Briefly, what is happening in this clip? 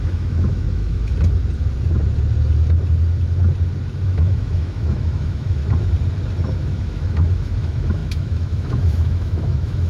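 Steady low rumble of a car driving on wet roads, heard from inside the cabin, with a few faint ticks now and then.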